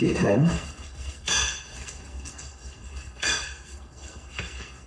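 A metal spoon clinks sharply against a glass mixing bowl while scooping sticky rice: two clear clinks and a fainter third. A brief voice sound comes at the very start.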